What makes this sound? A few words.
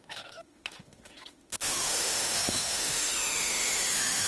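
cordless screwdriver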